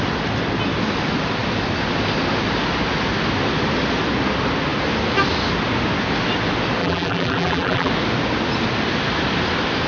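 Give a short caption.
Steady noise of busy road traffic going by without a break.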